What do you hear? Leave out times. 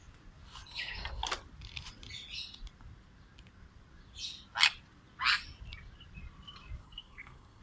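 Bird chirping: short, high, sharp chirps at irregular intervals.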